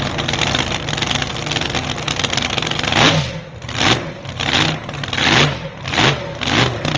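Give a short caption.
Supercharged V8 hydroplane engine, with open exhaust stacks, running out of the water.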